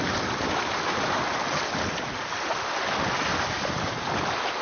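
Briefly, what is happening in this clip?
Sea surf washing and breaking against shore rocks, with wind buffeting the microphone.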